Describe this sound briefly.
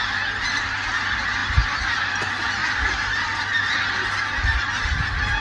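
A huge flock of pink-footed geese calling in flight overhead: a dense, continuous chorus of many overlapping honks.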